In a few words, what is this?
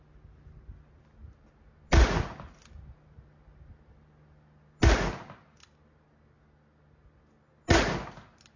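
revolver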